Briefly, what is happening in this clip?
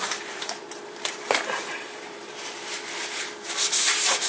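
A solvent-dampened cloth rubbing over the face of a new brake rotor, wiping off its rust-inhibitor coating.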